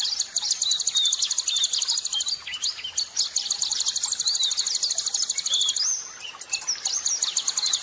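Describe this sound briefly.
Burcil songbird singing harsh, high trills of rapidly repeated notes ('tembakan kasar'), in phrases broken by short pauses.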